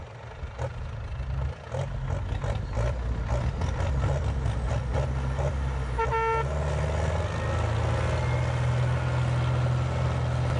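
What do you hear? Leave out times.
Belarus 892 Turbo tractor diesel engine running hard under load, pulling a cassava-laden tractor stuck in mud.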